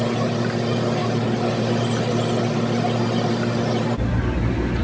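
Low steady electrical hum over faint room noise, with no distinct clicks or taps; its low end changes abruptly about four seconds in.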